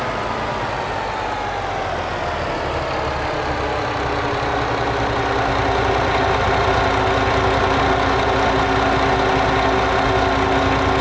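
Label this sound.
truck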